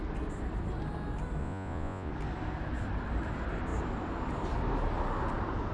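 Car on the move: steady road and engine noise, rising slightly about five seconds in.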